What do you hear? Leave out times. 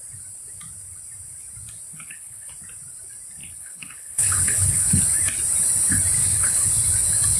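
A steady, high-pitched chorus of insects calling in a hill forest.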